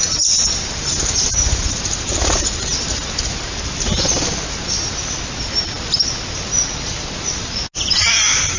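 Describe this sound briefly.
Birds calling: short, high-pitched chirps and pips scattered throughout, some in quick repeated series.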